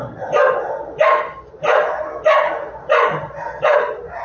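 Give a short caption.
Shelter dogs in kennel runs barking over and over above a constant din of more barking.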